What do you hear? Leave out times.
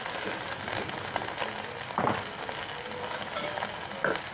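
Sliced bitter melon hitting hot oil in a wok and sizzling steadily as it fries.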